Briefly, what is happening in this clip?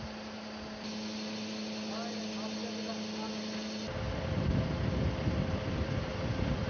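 Dual-compartment refuse collection truck running, its engine and hydraulics humming steadily. There are two louder, rougher stretches as the rear bin lifters work, and a few sharp metal clanks. The sound changes abruptly at several points.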